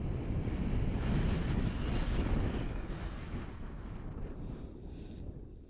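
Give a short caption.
Loud wind rushing and buffeting over the camera microphone from the airflow of a tandem paraglider in flight.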